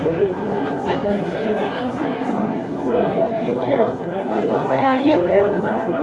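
Crowd chatter: many overlapping voices talking at once in a large room, with a few voices standing out more clearly in the second half.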